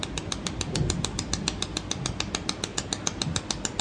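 Pulsed YAG laser welder firing on a mould part, each laser pulse a sharp tick at a steady rate of about eight a second.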